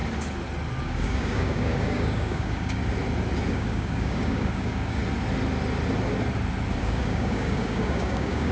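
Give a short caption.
Heavy diesel earthmoving machinery running steadily under load.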